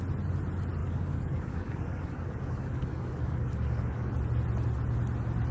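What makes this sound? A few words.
vehicle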